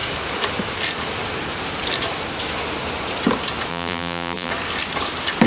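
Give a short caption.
Torque wrench with a socket extension tightening the bolts of a CVT oil pan to 9 N·m: scattered short metallic clicks and taps over a steady hiss.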